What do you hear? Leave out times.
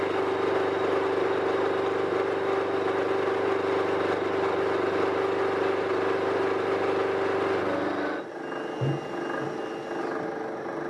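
Geared milling machine running, its gears and back gears whining steadily while a half-inch corncob roughing end mill cuts the flange of a steel channel.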